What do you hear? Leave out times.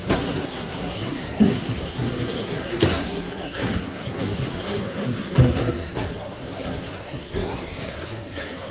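Traxxas Slash RC short-course trucks running on an indoor track, with several sharp knocks as trucks hit the boards or each other, under voices in the hall.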